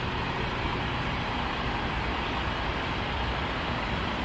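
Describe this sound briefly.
Diesel engine of a DAF CF85 tractor unit, its Paccar MX straight-six, idling steadily with a low, even hum.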